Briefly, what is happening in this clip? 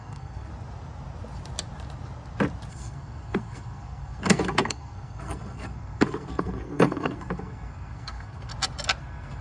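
Scattered clicks, clinks and light rattles of hands working among wiring connectors and metal hardware in a car's engine bay, over a low steady hum.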